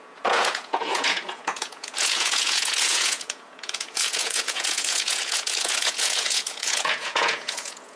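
Clear plastic polybags holding plastic model-kit runners crinkling and rustling as they are handled. The crinkling comes in irregular bursts, with a short pause about four seconds in.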